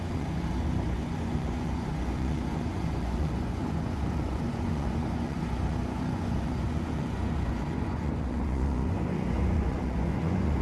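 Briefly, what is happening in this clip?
Outboard motor on an aluminium sled boat running steadily at speed, with the rush of water and spray along the hull.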